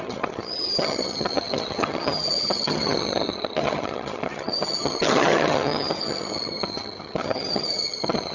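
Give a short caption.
Fireworks going off in many overlapping pops and bangs.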